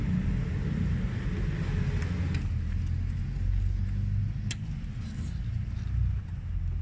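Steady low rumble of a vehicle engine idling, with a couple of sharp clicks from pliers working a hose clamp about two and a half and four and a half seconds in.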